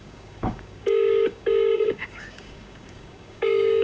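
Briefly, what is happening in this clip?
British telephone ringing tone heard while a call is placed.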